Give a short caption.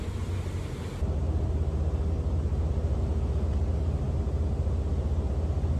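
A passenger ferry's engines running steadily with a heavy low drone, over the hiss of the churning wake and wind.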